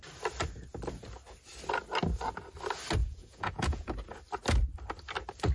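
Plastic glove box lid of a 1987 Nissan Pulsar pushed against the dash with its new 3D-printed latch, giving a series of sharp plastic knocks, loudest a little past three seconds and again just before five. The latch fails to catch because it doesn't come up high enough.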